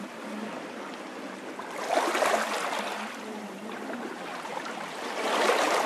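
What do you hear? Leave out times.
Ocean surf.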